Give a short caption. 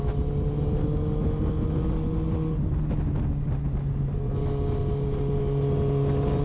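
Sport motorcycle engine under way, heard from the bike, its note climbing gradually and dropping back several times as the rider accelerates through the bends, over a rush of wind noise.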